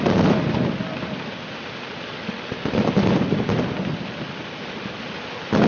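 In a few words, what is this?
fireworks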